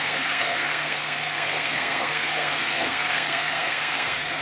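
Spice paste of ground spices and ginger frying in hot mustard oil in a wok, a steady sizzling hiss as a spatula stirs it.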